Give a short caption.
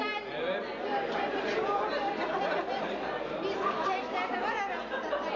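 Chatter of many guests talking at once at a standing cocktail reception, a steady babble of overlapping voices.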